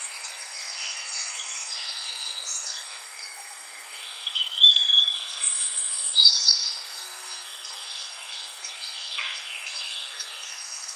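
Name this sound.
songbird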